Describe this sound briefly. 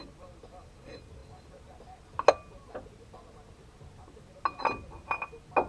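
Scattered sharp metal clinks and knocks, some with a brief ringing, as metal tools and parts are handled.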